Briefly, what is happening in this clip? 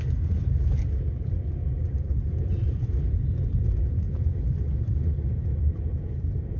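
Steady low rumble of a car driving through city traffic, its engine and tyre road noise heard from inside the cabin.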